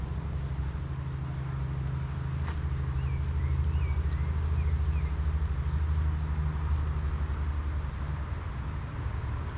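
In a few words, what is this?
vehicle engine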